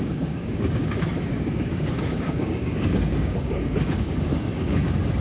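Empty intermodal well cars of a freight train rolling past: a steady rumble of steel wheels on the rails, with occasional clicks of wheels over the track.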